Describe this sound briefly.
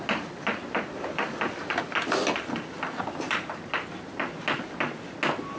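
Chalk writing on a blackboard.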